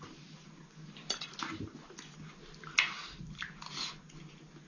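A person eating with a metal spoon: chewing, with a couple of sharp clicks of the spoon on the plate, one about a second in and one near the middle.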